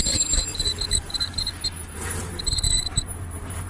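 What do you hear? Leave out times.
An automatic N95 mask-making machine running, with quick mechanical rattling and clicking over a steady low hum.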